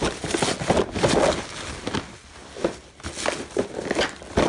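Plastic bubble wrap crinkling and crackling as a hand pulls and handles it, in irregular sharp clicks with a short lull midway.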